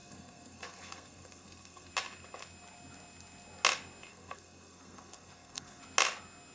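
Budgerigar's beak pecking and tapping at small objects on a desk top: scattered soft taps, with two louder sharp clicks just past halfway and near the end.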